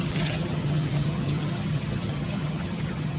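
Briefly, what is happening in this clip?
A steady low rumble with a few faint crackles spread through it.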